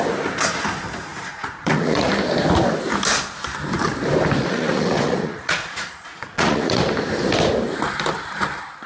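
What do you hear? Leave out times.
Skateboard wheels rolling back and forth across a wooden mini ramp.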